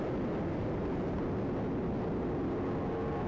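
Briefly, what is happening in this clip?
Yamaha R1 inline-four sportbike engine running at a steady pitch.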